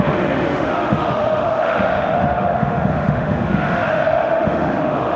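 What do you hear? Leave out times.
Football stadium crowd chanting and singing in unison, a steady mass of voices.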